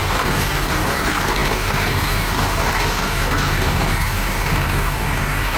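Komatsu D20P bulldozer's diesel engine running steadily, with scattered light clicks over it.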